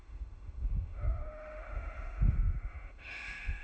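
Sheep bleating: one long, drawn-out bleat starting about a second in, then a second bleat near the end.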